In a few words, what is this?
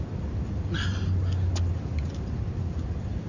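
motor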